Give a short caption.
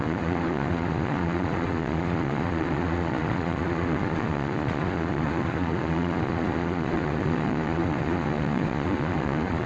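Airliner cabin noise in cruise flight: a steady, even rush of engine and airflow noise.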